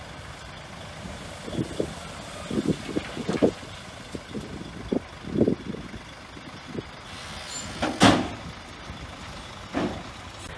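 Heavy earthmoving machinery at work: a low, steady engine rumble with a series of irregular clunks and knocks, the loudest about two-thirds of the way through.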